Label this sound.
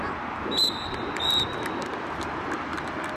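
whistle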